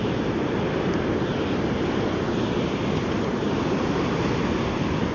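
Steady rush of breaking surf and foamy wash, with wind on the microphone.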